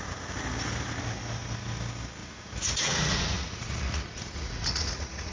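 Roll-forming machine for corrugated metal roof sheets running with a steady low hum. About three seconds in comes one loud bang with a ringing tail, followed by a few lighter clicks.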